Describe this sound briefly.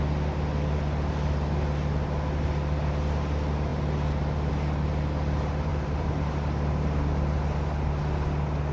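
Boat motor running steadily while the boat is underway, a constant low drone with rushing wind on the microphone and water noise.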